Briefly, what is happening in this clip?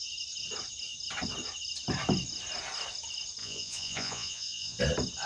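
Night chorus of crickets and other insects, a steady pulsing trill in several high bands.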